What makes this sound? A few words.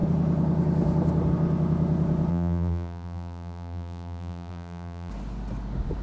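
car engine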